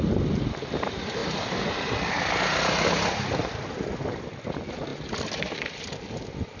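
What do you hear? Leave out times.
Wind rushing over the microphone of a bicycle's handlebar-mounted camera while riding along a concrete road, rising and falling in uneven gusts.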